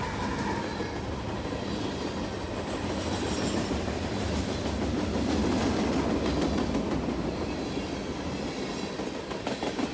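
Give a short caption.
Freight train passing.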